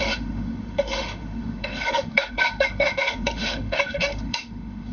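Metal spatula scraping and clinking against a cooking pot as cooked rice is stirred and mixed: a run of quick scrapes and taps, each with a short metallic ring, easing off near the end.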